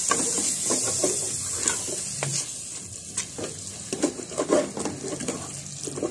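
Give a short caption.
Fried onion, mint and coriander sizzling in a hot enamel pot as yogurt is stirred in with a wooden spoon, the spoon clicking and scraping against the pot.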